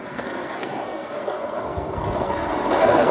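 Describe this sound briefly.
Wheels rolling past on the road surface.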